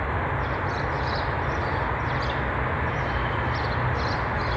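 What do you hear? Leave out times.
Steady low outdoor rumble, like distant traffic, with faint irregular clicks of cats chewing food.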